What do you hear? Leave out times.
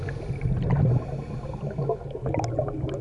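Scuba diver breathing through a regulator underwater.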